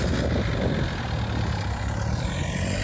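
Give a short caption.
Off-road 4x4 engines revving and working hard as the vehicles climb and drive through loose sand.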